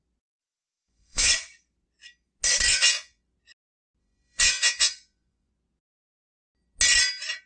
Sound effects > Objects / House appliances
custom sword drop sound 07222025
sounds of swords or knives being dropped on hard surface.
swords, kung-fu, drop, TMNT, battle, combat, fighting, hard, foley, dropping, duel, metallic, weapon, medieval, martialarts, scatter, knight, metal, weapons, blade, melee, attack, knife, karate, surface, fight, sword